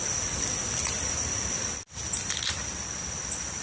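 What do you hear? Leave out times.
A steady, high-pitched insect drone in the forest, overlaid by scattered sharp clicks and taps from close at hand.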